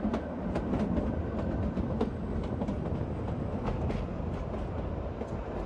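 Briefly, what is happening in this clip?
Narrow-gauge Kalka–Shimla toy train running, heard close from an open coach window: a steady rumble of wheels and coaches with irregular clickety-clack clicks from the rails.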